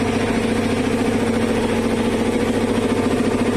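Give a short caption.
A 3 HP ELGI-model belt-driven piston air compressor, freshly serviced with new oil and a new air filter, running steadily under its electric motor as it pumps up the tank.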